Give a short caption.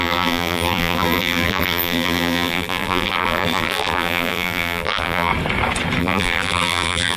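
Mountain bike riding fast down dirt singletrack: a steady rush of tyres over dirt and dry leaves.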